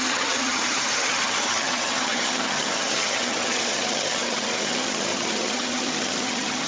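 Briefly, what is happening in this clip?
John Deere 8410 Pro Stock pulling tractor's turbocharged diesel engine running flat out with a loud, steady note while it drags a weight-transfer sled down the track.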